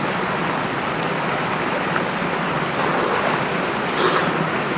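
Steady rushing of a flowing river, with some light splashing about four seconds in as a person moves in the water.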